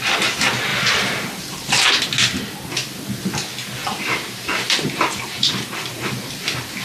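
A person eating fried bannock: chewing and small mouth noises, with irregular crackles as pieces are broken off the cakes, a louder cluster about one and a half seconds in.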